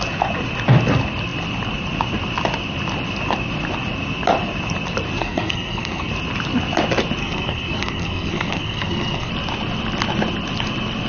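A Shar Pei puppy chewing a treat: irregular wet clicks and smacks of its mouth, with a few louder ones spread through, over a faint steady high hiss.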